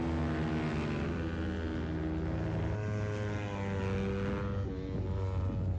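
Racing motorcycle engines running hard on the circuit, several notes overlapping. The pitch drops early, then climbs as the bikes accelerate, steps down about five seconds in, and climbs again.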